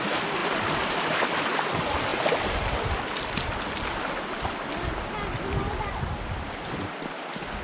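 Rushing water of a shallow river riffle washing around a drifting rowboat, a steady wash that eases a little toward the end as the water calms.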